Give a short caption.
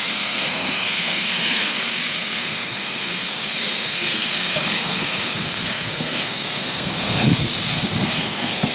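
Steam locomotive No. 2 venting steam with a strong, steady hiss.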